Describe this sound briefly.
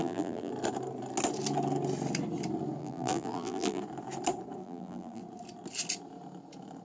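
Two Beyblade Burst spinning tops whirring and scraping as they spin on a wooden chessboard, with a few sharp clicks as they knock together.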